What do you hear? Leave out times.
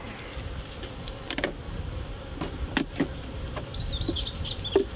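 Honeybees buzzing steadily around an opened hive. Several sharp knocks and clicks come from the wooden hive parts and the hive tool as the crown board is worked loose.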